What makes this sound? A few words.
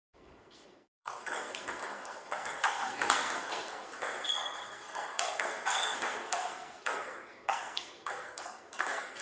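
table tennis ball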